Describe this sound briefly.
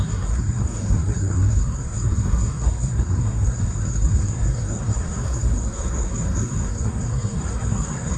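Insects chirping in a steady, evenly pulsing high trill.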